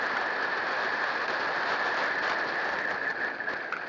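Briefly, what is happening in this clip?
Mountain bike descending fast over dirt and gravel: wind rushing over the bike-mounted camera's microphone and tyres rolling on the loose surface, with a steady high-pitched buzz throughout.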